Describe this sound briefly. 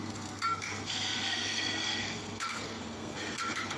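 Eggs sizzling in hot oil in a wok, while a metal spatula scrapes and taps against the pan with irregular clinks.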